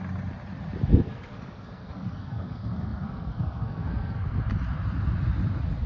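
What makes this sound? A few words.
wind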